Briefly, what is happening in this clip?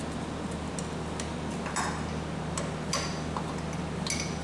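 Sharp metallic clinks of hand tools on fittings as coolant lines are worked off a turbocharger.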